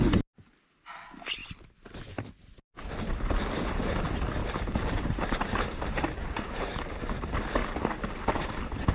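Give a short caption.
Mountain bike ridden down a rough dirt forest trail: a dense, irregular rattle and clatter of tyres, chain and frame over roots and stones, with wind rumble on the microphone.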